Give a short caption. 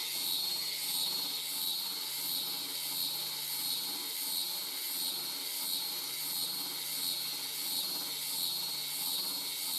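Oscillating spindle sander running, with a hardboard template pressed against its sanding drum.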